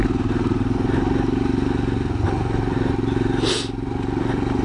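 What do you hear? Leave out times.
Royal Enfield Himalayan's single-cylinder engine running steadily as the motorcycle rides along a dirt trail.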